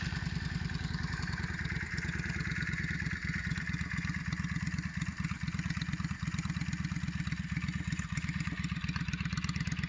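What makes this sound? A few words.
motorcycle engine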